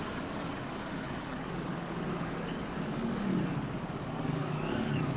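Street traffic noise: a motorcycle engine running close by, with a small pickup truck's engine growing louder as it drives up alongside from about halfway through.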